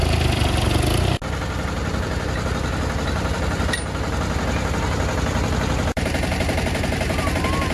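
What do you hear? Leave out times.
Small mini-tractor diesel engines running, broken by a few abrupt cuts.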